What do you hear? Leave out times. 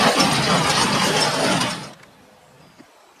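Tractor-drawn small square baler and Bale Baron bundler at work close by, a loud dense mechanical clatter over the tractor engine.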